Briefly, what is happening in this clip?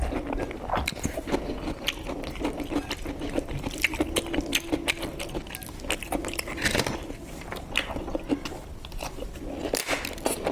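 Close-miked eating by hand: fingers squishing and mixing rice with paneer gravy against a plate, with wet chewing and lip smacks as a stream of small clicks.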